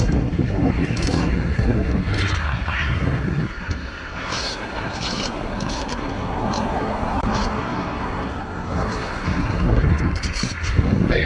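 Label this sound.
wind noise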